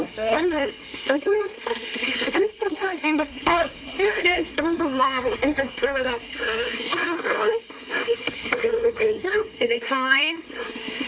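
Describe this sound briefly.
A toddler crying in repeated high wails, with a thin, phone-line sound.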